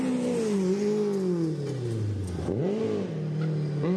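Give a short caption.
Rally car engine driven hard, its revs climbing slowly.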